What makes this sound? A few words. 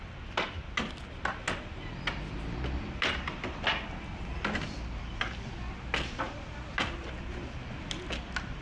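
crowbar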